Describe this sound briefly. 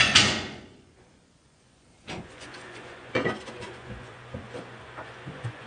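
Laser-cut steel plates being handled on a concrete floor.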